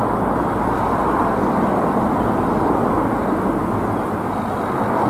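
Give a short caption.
Robin R3000/140 light aeroplane's single piston engine and propeller droning steadily as it flies overhead.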